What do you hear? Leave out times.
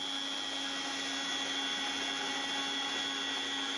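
Tilt-head stand mixer running steadily at its top speed with an even motor whine, kneading a wet, 100%-hydration pizza dough while the gluten develops.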